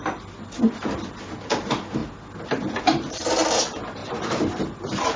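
Cardboard and polystyrene foam packaging being handled: irregular scraping and rubbing with a few short knocks.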